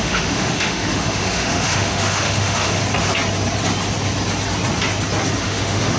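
Tangerine sorting line's roller conveyor running with a steady machine hum and rattle, with a few light knocks scattered through it.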